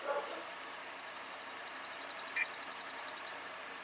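A high, rapid trill of about a dozen notes a second, starting about a second in, growing louder and cutting off abruptly after about two and a half seconds, over faint room hum.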